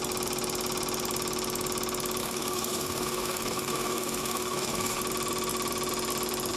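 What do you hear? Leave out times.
Small single-cylinder oscillating engine of a walking-stick ornament running steadily on compressed air fed by hose from a compressor.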